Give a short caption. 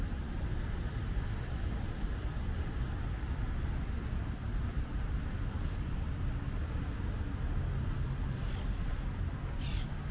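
Steady rumble of city road traffic, cars and buses moving past.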